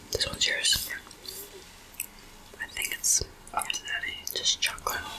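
Close-miked chewing of donut, with many small sharp mouth clicks, and soft whispering at a few points.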